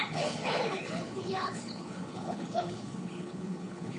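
Young children's voices, babbling and calling out while playing, loudest in the first second or so and then fading to quieter sounds.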